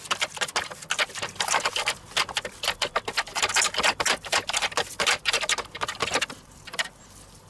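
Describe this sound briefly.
Hands kneading and pressing seasoned ground beef in a stainless steel tray.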